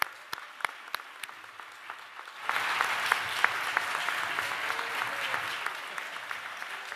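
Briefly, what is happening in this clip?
Audience applauding.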